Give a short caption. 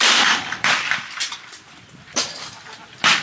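Shotgun shots on a trap-shooting range.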